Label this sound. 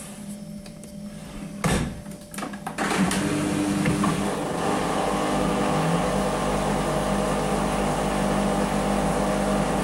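washing machine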